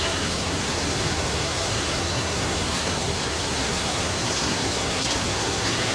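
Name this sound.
birds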